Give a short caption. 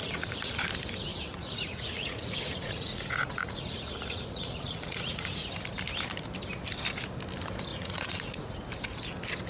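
Thick moisture-resistant tape being pulled off the roll and wrapped around a cable splice, giving irregular crackles and peeling clicks throughout.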